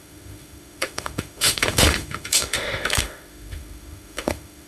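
Short bursts of sharp clicks and plastic crinkling starting about a second in and lasting about two seconds, then a few fainter clicks: a sealed clear plastic bag full of costume jewelry being handled, the metal and bead pieces clacking inside.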